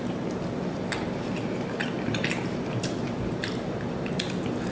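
A person chewing a mouthful of crispy deep-fried bone-in chicken wing close to the microphone, with scattered small crunches over a steady hiss.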